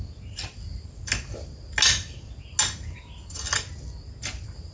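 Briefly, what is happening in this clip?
Long-handled metal digging tool chopping into hard, dry ground.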